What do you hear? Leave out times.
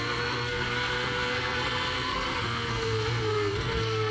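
Supersport racing motorcycle engine held at high revs near full throttle at over 100 mph, heard from an onboard camera over wind rush. The note holds steady.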